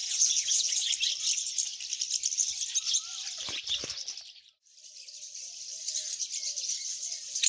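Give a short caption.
Many birds chirping and calling together: a dense high-pitched chatter, with a short lower call note repeated again and again.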